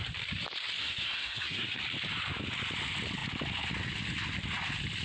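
Steady wind buffeting on the microphone with rumble from a vehicle moving over a rough, wet dirt road, full of small irregular crackles.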